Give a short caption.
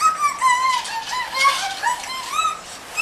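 Young child's high-pitched vocalizing.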